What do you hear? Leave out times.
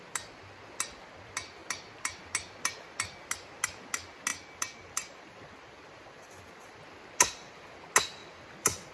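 Hammer driving a metal tent stake into the ground.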